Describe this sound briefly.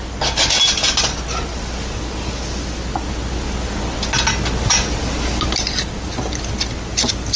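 Metal canning lid and screw band being set on a glass jar and twisted down: scattered light clicks and scrapes of metal on glass.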